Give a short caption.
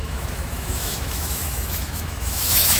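Wind buffeting the microphone: a steady low rumble.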